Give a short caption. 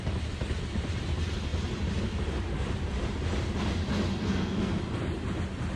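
A freight train's cars rolling past at steady speed: a continuous rumble with wheels clicking over the rail joints.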